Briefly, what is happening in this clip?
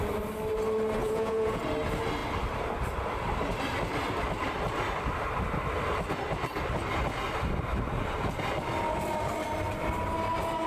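Electric multiple unit (EMU) local train passing directly over a camera set between the rails: a loud, continuous rumble and clatter of wheels over the track, with whining tones that waver up and down and come and go.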